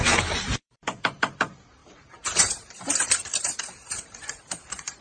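A loud noisy sound that cuts off abruptly under a second in, then, after a brief silence, a rapid series of light clicks and taps, a short run followed by a longer, denser one.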